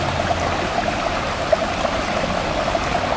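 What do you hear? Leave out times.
Waterfall cascading over rock ledges into a pool.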